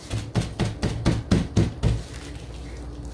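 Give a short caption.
Paint-loaded bubble wrap dabbed over and over onto a wooden windmill cut-out on a table.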